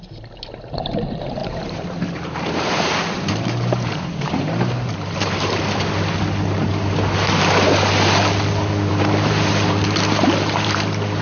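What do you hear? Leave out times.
A wooden fishing pirogue under way at sea.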